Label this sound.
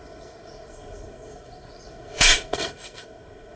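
bang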